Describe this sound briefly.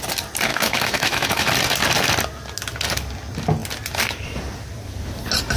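A foil packet rustles as sattu powder is tipped into a steel bowl of water, with light taps of a metal spoon on the bowl.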